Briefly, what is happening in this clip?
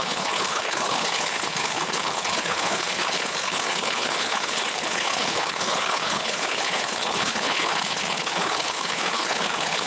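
Heavy rain falling steadily on a canvas circus tent and the waterlogged ground around it, an even, unbroken hiss of downpour.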